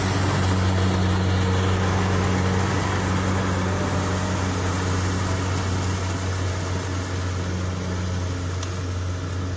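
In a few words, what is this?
combine harvester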